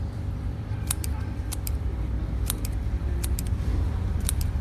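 Small scissors snipping: sharp double clicks of the blades, five pairs in a row starting about a second in, over a low steady rumble.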